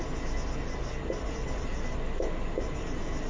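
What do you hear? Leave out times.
Marker pen writing on a whiteboard in short strokes, with a few brief squeaks of the tip scattered through.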